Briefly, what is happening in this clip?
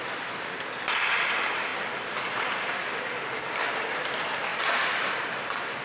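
Ice hockey practice in an echoing indoor rink: skate blades scraping and hissing on the ice, with sharp clacks of sticks on pucks.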